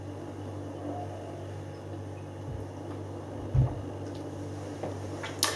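A man quietly drinking beer from a glass, with one soft low gulp a little under four seconds in, over a steady low hum.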